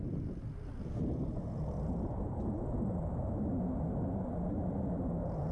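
Wind rumbling over an action camera's microphone while a 2017 Specialized Stumpjumper mountain bike rolls down a dirt singletrack, its tyres crunching and the bike rattling over the ground. The sound is a steady, loud low rumble.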